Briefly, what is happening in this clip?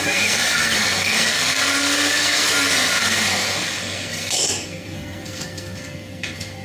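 Electric hand mixer with twin wire beaters whisking half-frozen ice cream base in a glass bowl to break up its ice crystals.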